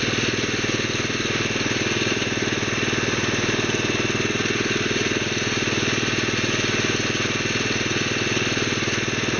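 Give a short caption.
Eight-horsepower single-cylinder engine of a 1965 Wheel Horse 875 hydrostatic garden tractor running steadily.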